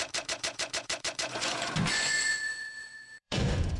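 A rapid run of ticks, about eight a second, fading away, then a single bright ding that rings out and dies over about a second and a half. A burst of noise starts near the end.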